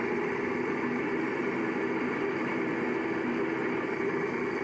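Pillar drill (drill press) motor and belt drive running at a steady speed, an even mechanical hum with a whine.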